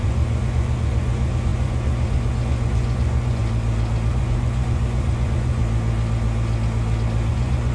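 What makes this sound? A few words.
hum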